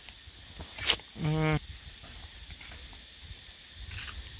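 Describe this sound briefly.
A sharp click.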